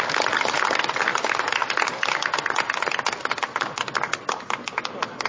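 Audience clapping: many separate, irregular hand claps that thin out and die away near the end.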